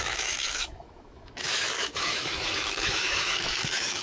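A metal rod's point scratching lines into pond ice, scoring the rings of a curling target: a harsh, rasping scrape, broken by a short pause about a second in before a longer second stroke.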